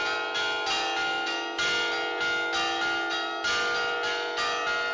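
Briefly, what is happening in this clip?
Church bells of an Orthodox chapel's bell gable rung by hand with ropes pulling their clappers.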